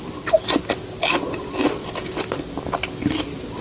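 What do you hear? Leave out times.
Close-miked biting and crisp chewing of raw bilimbi (kamias) fruit topped with coarse salt.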